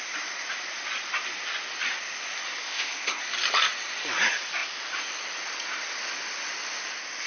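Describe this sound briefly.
Steady hiss of a garden hose's water jet spraying onto grass and leaves, with scattered short splashes and clicks.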